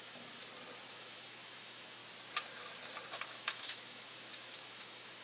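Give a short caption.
Scattered light clicks and metallic taps of a small metal tool handled at close range against a fishing hook.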